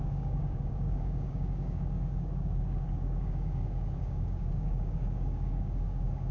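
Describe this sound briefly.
Chrysler 300S 5.7-litre Hemi V8 with resonators deleted and Magnaflow mufflers, heard from inside the cabin as a steady low exhaust drone while the car cruises slowly at low revs.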